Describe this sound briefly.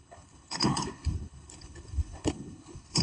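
Brass check valve being turned by hand onto a taped plastic tank fitting: a few light clicks and knocks of metal on plastic, with soft handling thumps between them.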